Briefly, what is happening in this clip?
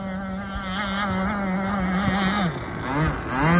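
Enforcer Stingray RC hydroplane running at speed, its motor giving a steady high whine that wavers in pitch.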